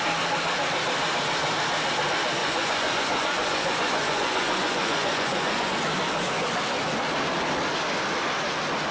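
Steam train passing close by, a steady loud rush: the locomotive working as it comes through, then its carriages rolling past on the rails.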